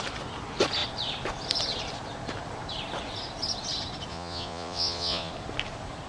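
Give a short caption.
Small birds chirping over and over in quick, high twitters, over a steady background hum.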